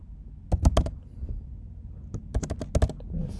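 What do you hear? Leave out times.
Typing on a computer keyboard: keystrokes clicking in short, quick runs separated by pauses.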